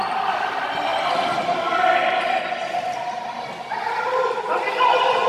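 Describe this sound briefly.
Voices of players and spectators calling out in a sports hall, with a few sharp thuds of a futsal ball being kicked and hitting the wooden floor.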